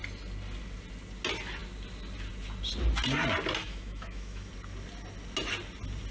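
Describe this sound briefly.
A metal utensil stirring chicken pieces and chicken liver in sauce in a non-stick frying pan, with scattered clicks and scrapes of metal on the pan and a faint sizzle.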